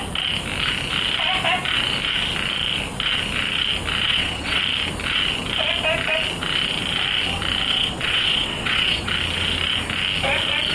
樹蛙亭, Puli Township - Frogs chirping
Sound of insects, Frogs chirping
Zoom H2n MS+XY
Puli Township, 桃米巷29-6號, 11 August 2015